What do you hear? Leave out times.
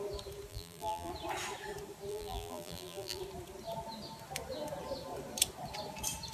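Small birds chirping over a busy outdoor background.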